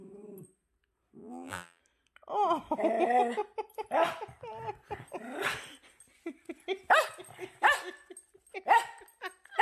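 Small dogs barking: a run of short, sharp barks and yips, coming more often in the second half.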